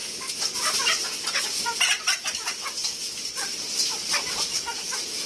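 A flock of Ayam Cemani chickens clucking as they crowd round a bowl of grain feed, with many quick clicks of beaks pecking at the feed.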